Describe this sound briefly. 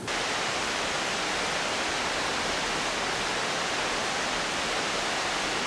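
Waterfall pouring and splashing down a steep rock face: a steady, loud rushing of water.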